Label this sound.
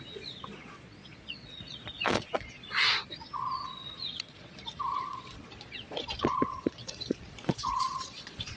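bird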